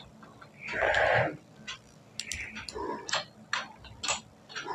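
Scattered light clicks and taps of sewing-machine parts and a screwdriver being handled as screws in the shuttle area are set, with a brief rustle about half a second in.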